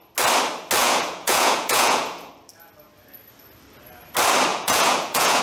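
Handgun fired at an indoor range: four quick shots about half a second apart, a pause of about two and a half seconds, then four more quick shots. Each shot rings out with a long echo off the range walls.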